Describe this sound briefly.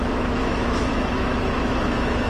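Semi truck's diesel engine idling steadily with a constant hum.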